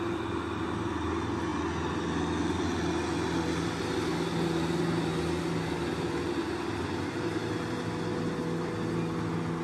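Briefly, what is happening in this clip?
Kubota M6040SU tractor's four-cylinder diesel engine running steadily under load as it pulls a rotary tiller through wet paddy mud.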